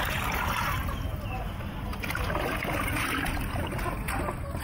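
Water trickling from a plastic jug onto chopped napa cabbage in a steel bowl, the pour tailing off about a second in. After that comes faint splashing and rustling as a hand washes the leaves in the water.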